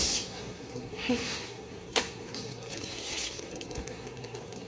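Running water from a kitchen tap, which stops just after the start. Then faint handling noises, small clicks and rustles, with one sharp click about two seconds in, over a faint steady hum.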